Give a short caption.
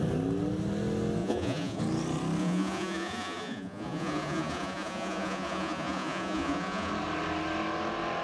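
Drag race launch: the twin-turbo LSX V8 of a Chevrolet Caprice Landau rumbles heavily on the line.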